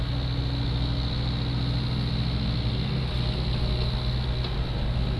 Bulldozer, cleaned sand, Small village, Sound of the waves